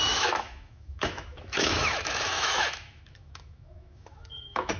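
Milwaukee cordless impact wrench hammering the 21 mm lug nuts off a car wheel in two bursts: one ends about a second in, and the second runs for over a second. A few light clicks follow near the end.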